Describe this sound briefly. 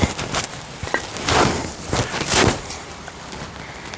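A handful of dull wooden knocks, irregularly spaced, as pine needles are smashed with a chunk of wood.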